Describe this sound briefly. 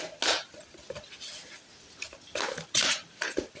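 A deck of tarot cards being shuffled by hand, with sharp snaps and slaps of the cards coming in irregular bursts.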